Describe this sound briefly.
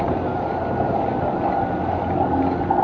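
Steady wind and road noise from a moving bicycle, with a motor engine passing close by.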